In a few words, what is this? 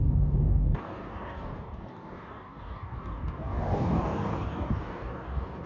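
car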